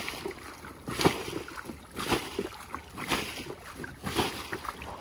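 Water splashing in a shallow ditch about once a second, the rhythm of water being bailed out by hand to drain it for catching fish.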